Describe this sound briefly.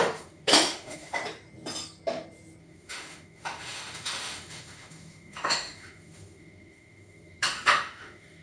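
Bowls and dishes being taken down from a kitchen rack and set down, clattering and clinking in a string of separate knocks.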